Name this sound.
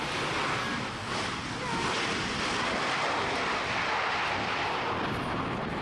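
jet airliner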